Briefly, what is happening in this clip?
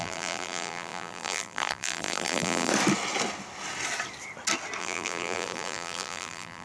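A shovel scraping and pushing wet concrete and gravel in separate strokes, with a few sharp knocks of the blade.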